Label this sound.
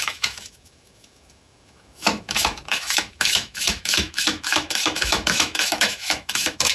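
clicking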